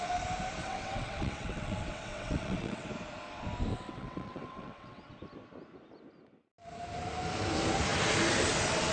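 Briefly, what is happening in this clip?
Electric commuter train moving through a station, its motors whining in tones that rise in pitch, over wheel and rail noise.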